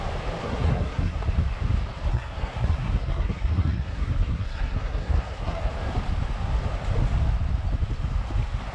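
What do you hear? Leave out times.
Wind buffeting the microphone in uneven gusts, with waves washing against the shore.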